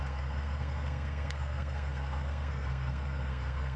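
Crawler bulldozer's diesel engine running steadily with a low, even hum.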